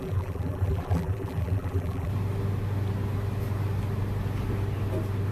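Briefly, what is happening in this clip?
A steady low hum of background machinery or traffic, even throughout.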